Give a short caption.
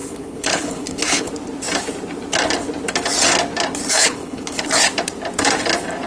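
Spatula stirring and scraping granulated sugar and butter around a nonstick pan.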